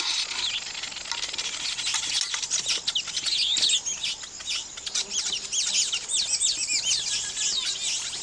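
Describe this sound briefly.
Weaver birds chattering: a dense, continuous run of fast, buzzy chirping notes.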